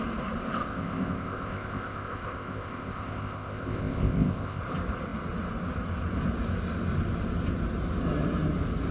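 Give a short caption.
Sentinel 0-6-0 diesel shunting locomotive running as it moves off hauling wagons, a steady engine sound.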